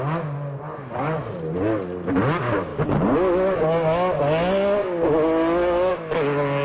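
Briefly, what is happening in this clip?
MG Metro 6R4's naturally aspirated 3-litre V6 rally engine revving hard, its pitch climbing and dropping back again and again as it changes gear. It comes in three loud runs with quieter stretches between.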